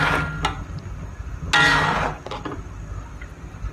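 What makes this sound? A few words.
ladle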